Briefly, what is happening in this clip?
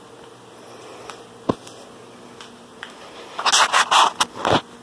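Scratchy rustling and scraping.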